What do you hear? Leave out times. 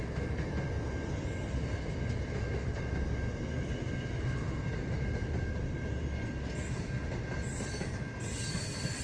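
Freight train passing close by: a steady rumble of wagons rolling over the rails with a thin, steady squeal from the wheels.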